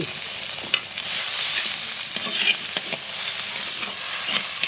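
Sliced onions and ginger-garlic paste sizzling in mustard oil in a clay pot, with a steady hiss. A metal spatula stirs them, clicking and scraping against the pot now and then.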